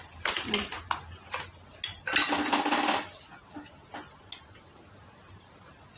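Light scattered clicks and rustles of plastic spoons and forks against cardboard food boxes and plates during eating, with a louder stretch of under a second about two seconds in.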